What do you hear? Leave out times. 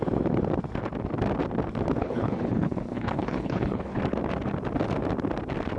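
Wind buffeting the microphone of a moving motorcycle, a rough, gusty rush, with the bike's engine running steadily underneath.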